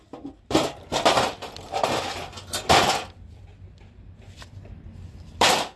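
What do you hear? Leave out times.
Brass screws and small scrap metal pieces clinking as they are tossed into and stirred in a steel bowl.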